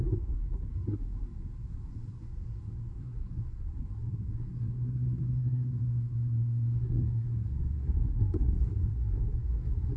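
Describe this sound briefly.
Wind buffeting the microphone of a camera on a moving bicycle, a steady low rumble mixed with passing road traffic.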